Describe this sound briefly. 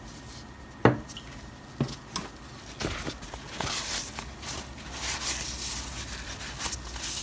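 Gloved hands handling paper and small plastic items: rustling and crinkling, with a few sharp clicks and taps.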